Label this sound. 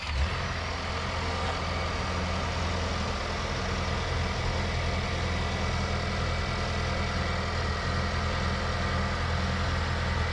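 car engine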